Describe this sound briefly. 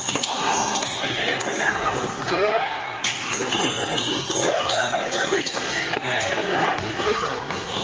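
Live sound of a basketball game in a large gym: the ball bouncing on the hardwood court, with players' voices and shouts. The hall makes it all echo.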